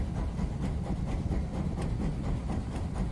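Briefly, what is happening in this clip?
Boat engine running with a steady low drone.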